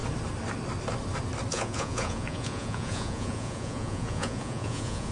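A Phillips screwdriver backing the screw out of an iMac's aluminium memory-cover plate and the plate being lifted off: scattered small metallic clicks and ticks, with a quick cluster about one and a half seconds in.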